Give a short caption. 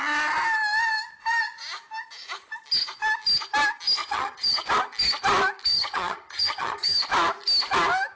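Donkey braying. It opens with a drawn-out call.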